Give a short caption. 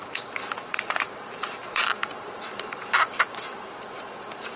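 Light clicks, taps and scrapes of a 1.8-inch laptop hard drive being handled and slid into its drive bay.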